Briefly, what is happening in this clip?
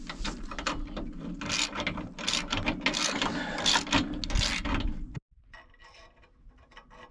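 Ratchet wrench clicking rapidly as a bolt on a sawmill's steel handle bracket is tightened.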